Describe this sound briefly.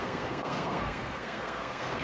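Bowling alley din: balls rolling down the lanes and pins crashing on neighbouring lanes, with a murmur of voices behind it.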